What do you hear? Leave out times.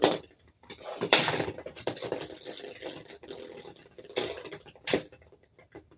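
Plastic Lego spinners being handled and set spinning on a hard plastic surface: a run of clicks, rattles and scrapes with short pauses, a few sharp clacks standing out.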